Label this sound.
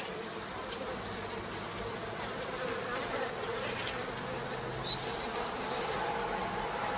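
honey bees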